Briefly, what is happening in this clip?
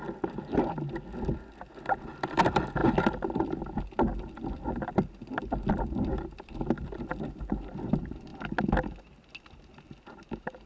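Underwater camera noise as a freediver swims: water rushing and knocking against the housing with fin kicks.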